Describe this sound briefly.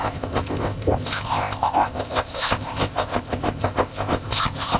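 Soft freezer frost being scraped: a dense, unbroken run of crisp scraping with many small crackles.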